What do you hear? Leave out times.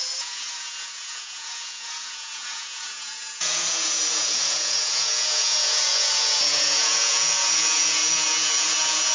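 Angle grinder with an abrasive disc grinding the steel blade of an old cleaver, a steady high whine over harsh grinding noise, removing rust and patina and shaping the blade. The pitch of the whine jumps abruptly a few times.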